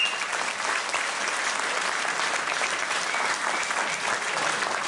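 Audience applauding steadily: many hands clapping at the end of a children's dance performance.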